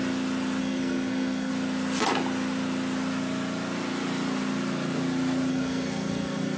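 A single sharp puff of a blowgun shot about one and a half seconds in, as a dart is fired into a foam-backed paper target. A steady low hum continues underneath.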